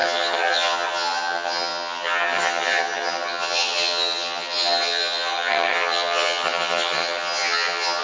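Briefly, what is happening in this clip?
Indoor basketball game in a large echoing gym: a basketball bouncing and players and spectators calling out.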